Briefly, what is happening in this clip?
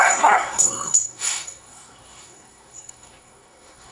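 A dog barking.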